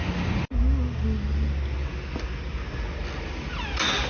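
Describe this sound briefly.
Steady low outdoor background hum.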